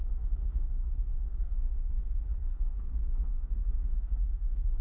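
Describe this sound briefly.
Jeep Wrangler JL Rubicon driving, heard as a steady low rumble of engine and road noise.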